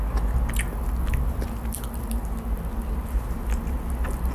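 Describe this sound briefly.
A person biting and chewing food close to the microphone, faint, with scattered small clicks from the mouth and food and a steady low hum beneath.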